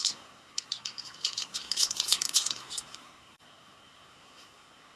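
Crinkling of a foil trading-card booster pack wrapper as the cards are drawn out: a quick run of crisp, irregular crackles lasting about three seconds, then near silence.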